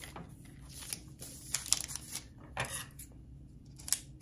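Plastic chocolate-bar wrapper crinkling and tearing as it is opened: irregular sharp crackles, with a few louder ones near the end.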